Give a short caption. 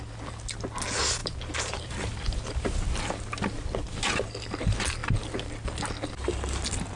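Close-miked chewing and biting of crispy fried vegetable spring rolls (lumpia).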